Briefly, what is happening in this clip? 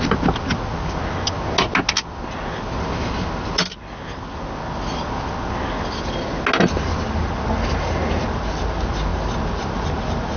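Metal parts of an old cast-iron Acme staple binder clinking and knocking as the stapler is handled and taken apart.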